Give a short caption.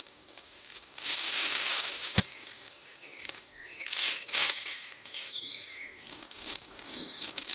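Hand work on green logs.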